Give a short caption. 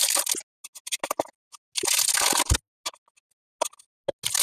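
Trading cards slid one at a time off a handheld stack.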